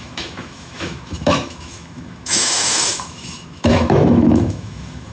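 Small objects being handled close to the microphone: several light clicks and a sharp knock, then a short steady hiss lasting under a second about two and a half seconds in, and a loud knock followed by rustling about a second later.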